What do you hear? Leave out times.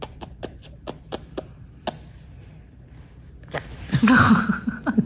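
A quick run of about eight kissing smacks with a squeaky edge.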